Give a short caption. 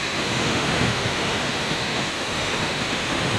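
Chin Shui 40A air plasma cutter's torch arc hissing steadily as it cuts through sheet metal, in a cut deliberately made at the wrong travel speed.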